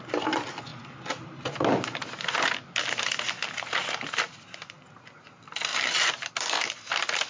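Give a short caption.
Paper and cardboard packaging rustling and crinkling as a brown paper envelope is taken from a small box and opened by hand, with sharp clicks and clatters of small hard items, AA batteries and a metal pin, set down or dropped on a wooden tabletop.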